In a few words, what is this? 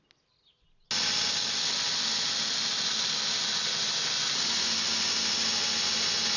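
belt grinder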